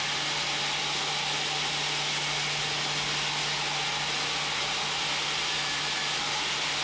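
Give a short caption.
Band sawmill running while resawing a large mahogany log into thick planks: a steady loud whir of blade and motor.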